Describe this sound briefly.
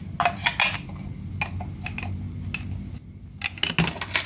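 Small plastic clicks and taps as a circuit board is handled and seated into a plastic enclosure.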